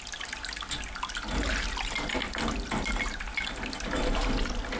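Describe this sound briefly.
Cleaning solution sloshing and splashing in a stainless ultrasonic cleaner tank as a carburetor rack in a wire basket is lowered in and pushed under, with a few sharp metal clinks.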